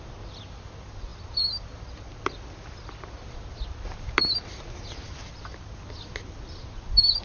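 Playground swing squeaking faintly as it swings: a short high squeak three times, a few seconds apart in time with the swing, with a few light clicks.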